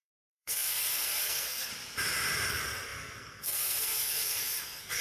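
Four bursts of hissing noise, about a second and a half apart, each starting sharply and fading away.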